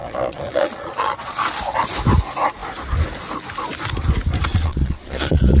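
Large mastiff dog panting in quick breaths, with a run of low thuds that is heaviest just before the end.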